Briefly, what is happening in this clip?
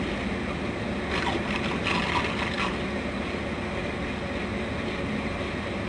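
Floating jet aerator running: a steady rush of churning, splashing water from its jet, with a faint steady motor hum beneath it. A few short louder moments stand out against the even noise.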